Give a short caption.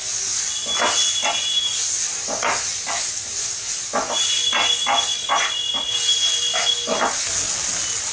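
Chopped onion and green capsicum sizzling in a non-stick pan as a spatula stirs them, clicking and scraping against the pan at irregular intervals.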